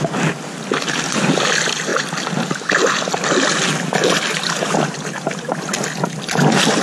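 Irregular splashing and rustling at close range, broken by scattered clicks and light knocks.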